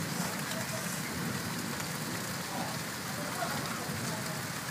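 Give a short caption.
Steady rain hissing down during a thunderstorm.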